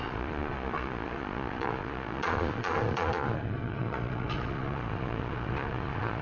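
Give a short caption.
Metal knocks and clinks of tools and car body parts over a steady low workshop hum.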